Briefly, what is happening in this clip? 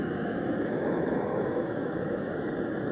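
Water trickling over river stones.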